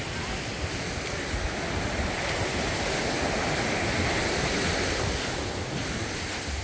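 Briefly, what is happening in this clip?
Small waves breaking and washing up a sandy beach.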